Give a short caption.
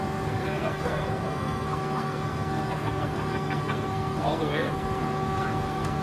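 A vehicle horn, plausibly the burning school bus's own, sounding continuously in one unchanging tone, with faint crackling and distant voices under it.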